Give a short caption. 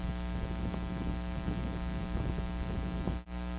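Steady electrical mains hum with a buzzy edge in the nest camera's audio feed.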